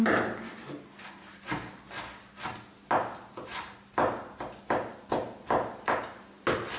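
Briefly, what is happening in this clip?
Kitchen knife chopping fried chicken pieces finely on a wooden cutting board.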